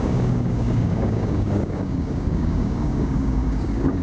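Honda CB1000R's inline-four engine running steadily while riding, with wind noise on the microphone.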